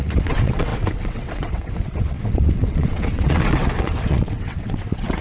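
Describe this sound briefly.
Wind buffeting the microphone with a low rumble as a Giant Stance E+ electric mountain bike runs fast down a dirt trail, with tyre noise and frequent knocks and rattles from the bike over bumps.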